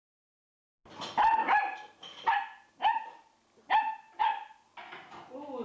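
A nine-week-old collie puppy barking: about six short, sharp, high-pitched yaps in quick bursts, starting a second in.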